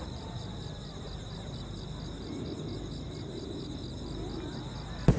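Crickets chirping in a steady pulsing trill. About four and a half seconds in, a single loud boom from a large aerial firework shell, followed by a rolling low rumble of echo.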